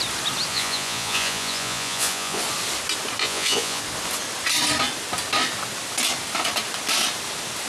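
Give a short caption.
Metal clinks and clanks as steel tube legs and a stainless-steel folding table top are handled and fitted together.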